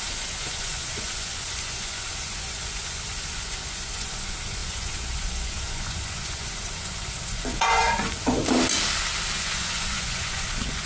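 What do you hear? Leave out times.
Grated raw mango and onion tempering sizzling in oil in a metal kadai.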